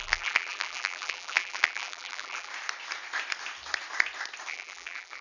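Small audience applauding, with individual hand claps standing out, gradually growing quieter.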